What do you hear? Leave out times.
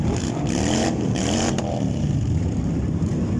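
A large group of motorcycles riding slowly past, many engines running together and revving, their pitches rising and falling.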